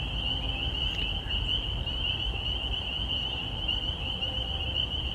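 Chorus of frogs calling at dusk: a dense, steady high-pitched trill that never breaks, with a faint low rumble underneath.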